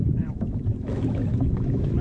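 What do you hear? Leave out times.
Wind buffeting the microphone on a jet ski at sea: a continuous low rumble that surges and eases in gusts, with the sea washing around the hull.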